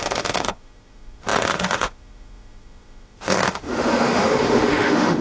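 Pen nib scratching across paper in four strokes: two of about a second and half a second, a short one, then the longest of about a second and a half, with near silence between them.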